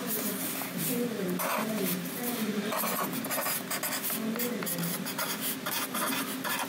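Pen writing on a lined paper note card: a quick run of short scratchy strokes as the words are written out.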